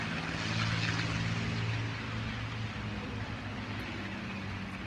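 Propeller aircraft's piston engine running on the ground, a steady drone that swells between about one and two seconds in, then eases off slightly.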